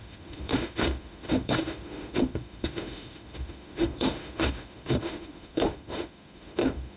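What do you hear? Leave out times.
Slime being kneaded, pressed and pulled apart by hand on a hard surface: a dense run of irregular, sticky crackles and pops.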